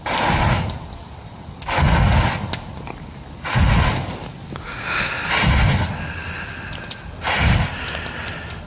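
Fire breathing: five forceful breathy blasts, each a short whoosh of flame from fuel blown across a hand-held burning torch, repeating about every two seconds.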